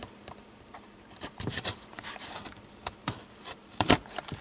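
Utility knife scraping and cutting at a sealed cardboard trading-card box, with scattered rustles and small clicks and one sharper click about four seconds in.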